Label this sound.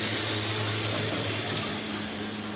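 road traffic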